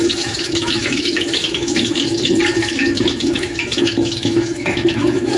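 Ghee melting into hot mustard oil, sizzling and crackling in an aluminium pot while a flat spatula stirs it and scrapes the bottom. A steady low hum runs underneath.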